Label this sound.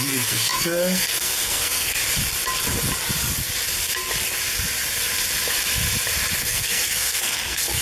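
frying meat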